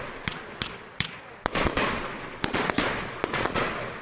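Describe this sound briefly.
Aerial fireworks display: shell bursts banging in quick succession, with rapid small cracks between them.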